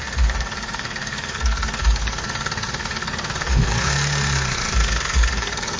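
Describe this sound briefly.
A 2012 Toyota Avanza's DOHC 16-valve VVT-i petrol four-cylinder idling rough.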